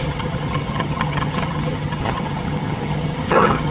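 Ballpoint pen writing on notebook paper, faint scratching over a low steady hum, with one short, louder sound about three and a half seconds in.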